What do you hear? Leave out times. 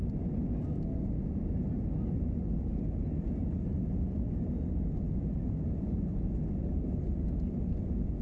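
Airbus A320 jet engines at takeoff power heard from inside the cabin over the wing during the takeoff roll: a loud, steady low roar with runway rumble.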